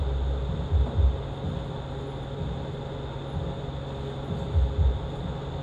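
Steady low machine hum, with a few brief low thumps about a second in and again about four and a half seconds in.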